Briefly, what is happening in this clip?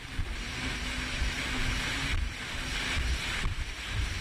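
Sea-Doo jet ski running under way, a steady engine drone mixed with wind buffeting the microphone and water rushing and spraying against the hull.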